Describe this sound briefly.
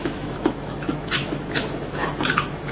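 A person chewing a mouthful of rice and pork sisig close to the microphone.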